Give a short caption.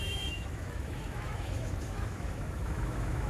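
Busy street ambience around a marching crowd.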